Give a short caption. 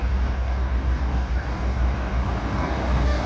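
A motor vehicle passing by.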